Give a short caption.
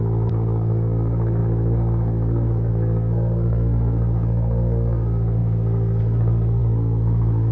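2023 Toyota GR86's 2.4-litre flat-four running steadily through an RK Titanium dual-exit titanium exhaust.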